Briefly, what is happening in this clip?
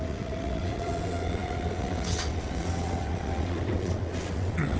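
Electric rail car of the Norristown High Speed Line running over a crossover onto the other track.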